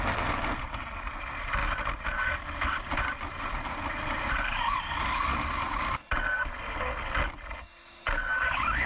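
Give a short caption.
Electric RC car running, heard from a camera mounted on it: the motor's whine rises and falls in pitch as it speeds up and slows, over a steady rumble of tyres on asphalt and wind on the microphone.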